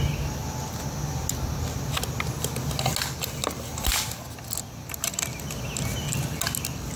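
Scattered sharp clicks and knocks from a pump BB gun being handled, at irregular times, the loudest about three and a half seconds in.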